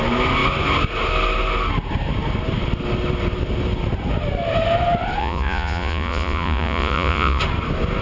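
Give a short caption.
BMW E36 M3's straight-six engine revving up and down over and over during drifts, heard from inside the cabin, with tyres skidding.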